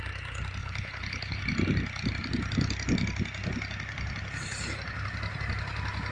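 Farm tractor's diesel engine running steadily close by, with a run of uneven low bumps in the sound from about two to four seconds in.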